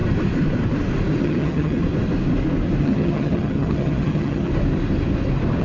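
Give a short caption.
Empty coal hopper cars of a CSX train rolling past, wheels on the rails making a steady rumble and clatter, heard from inside a vehicle.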